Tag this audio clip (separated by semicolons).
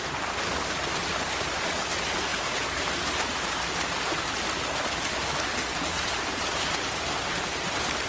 constant; park; splash; water; Water-fountain